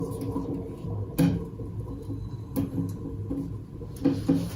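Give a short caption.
Light taps and clicks of small parts being handled against a glass aquarium tank, several spread through.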